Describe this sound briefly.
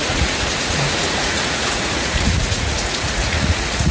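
Steady rain pattering on garden trees and leaves, with drops falling from a roof eave.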